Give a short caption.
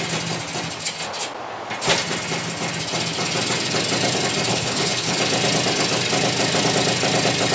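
A Kawasaki F7 175cc two-stroke single-cylinder dirtbike engine being kick-started. It gives several short sputters.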